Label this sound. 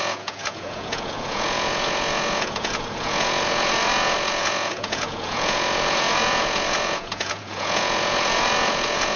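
sewing machine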